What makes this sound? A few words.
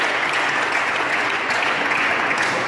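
applause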